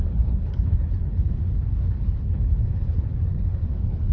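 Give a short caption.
Mahindra SUV's engine and road noise heard from inside the cabin while driving.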